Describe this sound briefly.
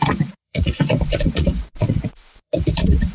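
Computer keyboard being typed on: quick runs of key clicks broken by short pauses.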